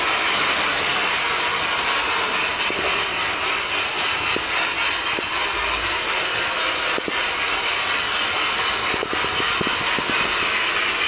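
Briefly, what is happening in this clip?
Bachmann model steam train running on its track: a steady whirring hiss of the motor and wheels.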